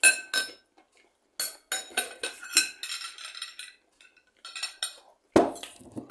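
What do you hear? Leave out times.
A fork and knife clinking and scraping against a plate in irregular clusters.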